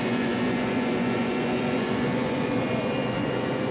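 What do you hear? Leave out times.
Cabin noise of a McDonnell Douglas MD-80 taxiing, heard over the wing: a steady rumble and hum from its rear-mounted Pratt & Whitney JT8D turbofans.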